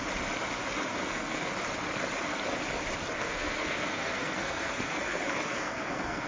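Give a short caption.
Creek water rushing steadily over a shallow rocky riffle.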